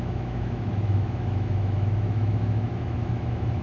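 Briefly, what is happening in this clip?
Steady low mechanical hum.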